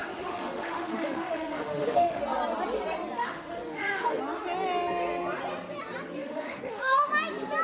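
Many children and adults chattering and calling out at once in a large hall, with high children's voices rising above the general din.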